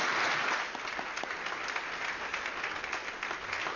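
A large seated audience applauding, fullest for about the first second, then a little thinner, with single claps standing out.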